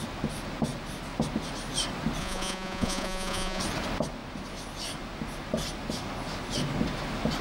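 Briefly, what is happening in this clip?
Marker pen writing on a whiteboard: irregular short taps and brief squeaks of the tip as letters are drawn, over a steady background hiss and hum.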